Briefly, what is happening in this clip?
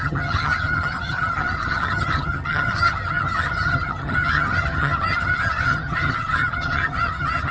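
A large flock of snow geese calling all at once, a dense, continuous chorus of overlapping honks.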